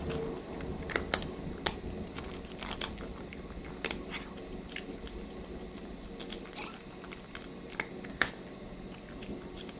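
A domestic cat chewing and crunching dry kibble from a stainless steel bowl: irregular sharp crunches, a few louder ones about one, four and eight seconds in, over a steady low hum.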